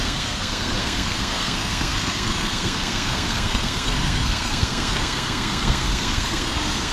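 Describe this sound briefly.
Steady rush of the Misol-Ha waterfall falling into its plunge pool.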